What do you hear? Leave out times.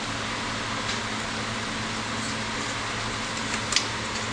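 Steady machine hum with a low mains-like drone over a broad hiss. Over it come a few small sharp clicks and ticks as hands handle the wire and connector of the mower's PTO clutch lead.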